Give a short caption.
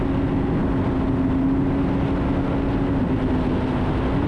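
Sea-Doo personal watercraft engine running at low cruising speed under a steady rush of noise, its note stepping up and down a few times as the throttle changes.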